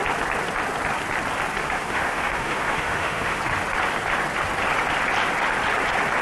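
Theatre audience applauding, fairly faint and steady, swelling a little near the end.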